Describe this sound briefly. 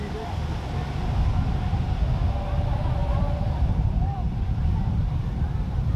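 Several people's voices calling out and talking over a steady rushing noise.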